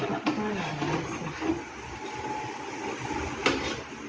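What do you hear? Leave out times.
A metal ladle knocking and scraping against the inside of a large metal stockpot while broth is served onto a plate: a few sharp clinks.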